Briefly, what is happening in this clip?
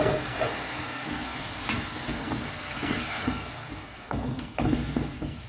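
Water poured into a hot pan of fried peas and onion-tomato masala sizzles while a metal ladle stirs, scraping and knocking against the metal pan now and then.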